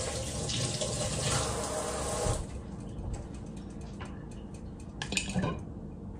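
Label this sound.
water tap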